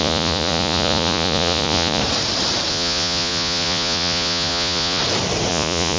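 Floodwater rushing over a low causeway in a loud, steady rush of white water. The hiss shifts higher about five seconds in.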